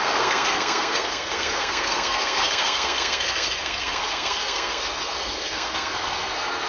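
Big Thunder Mountain Railroad mine-train roller coaster cars rattling and clattering along the track, a steady noisy run with a few sharp clicks in the first second or so.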